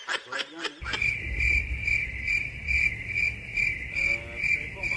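A short burst of laughing, then crickets chirping: a steady, even chirp pulsing about twice a second that starts abruptly about half a second in.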